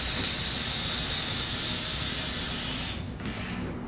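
Long drag on a Hobo rebuildable dripping atomizer (RDA) vape: a steady airy hiss with a faint high whistle as air is pulled through the airflow holes over the firing coil, stopping about three seconds in. A softer exhale follows.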